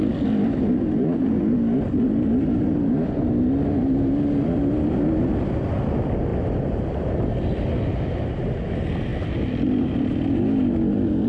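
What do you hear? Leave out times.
Enduro motorcycle engine being ridden, revving up and falling back again and again.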